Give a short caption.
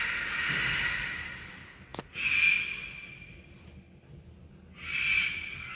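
Large parrots squawking with harsh screeching calls.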